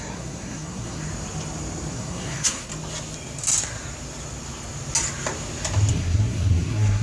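Metal spoon stirring mutton and spices in an aluminium pressure cooker, with a few sharp scrapes and clinks against the pot, over a steady low rumble that gets louder about five and a half seconds in.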